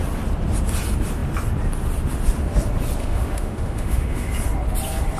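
Street ambience on a walk: a steady low rumble with scattered light scuffs and clicks, and a faint steady tone in the last second or so.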